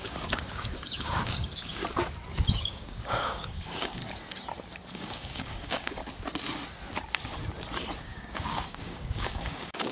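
A pony licking and biting at a frozen carrot ice lolly held to its muzzle: irregular mouthing with scattered sharp crunches and clicks, and a few low rumbles, the loudest about two and a half seconds in.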